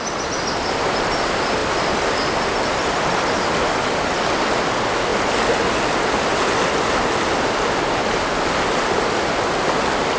Annong River, 三星鄉大隱村 - Streams and swallows
Streams and swallows, Stream after Typhoon, Traffic Sound, Under the bridge
Zoom H6 MS+ Rode NT4
Sanxing Township, 大埔, 25 July 2014, 16:14